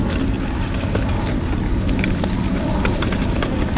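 A wheelbarrow loaded with twigs and brush being handled: scattered small cracks and crunches of dry sticks over a steady low rumble.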